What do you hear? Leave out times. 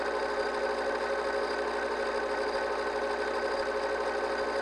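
8mm film projector running: a steady mechanical whir with constant tones, unchanging throughout.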